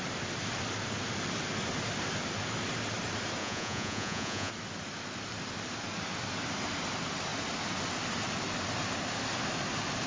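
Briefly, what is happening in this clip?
Whitewater rushing through artificial river rapids below a hydroelectric dam: a steady, dense rush of churning water.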